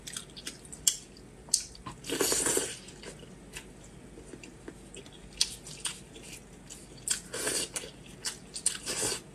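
Close-miked wet eating sounds of a person chewing braised pork, with many small smacking clicks and four louder wet bursts of about half a second each.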